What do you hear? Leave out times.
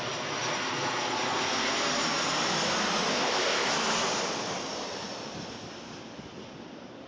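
Jet airliner flying low overhead on its landing approach.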